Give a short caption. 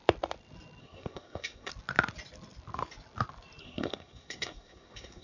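Close-up crunching bites and chewing of red sileti, a crunchy snack, picked up by a clip-on microphone: irregular sharp crunches with quieter chewing between them.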